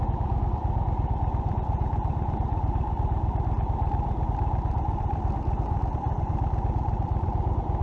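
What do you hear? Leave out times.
Motorcycle engine running at road speed, with steady wind and road noise.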